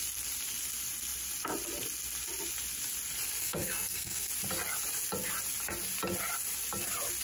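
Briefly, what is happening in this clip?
Chopped garlic frying in hot oil in a pan, sizzling, with frequent sharp clicks and knocks as it is stirred.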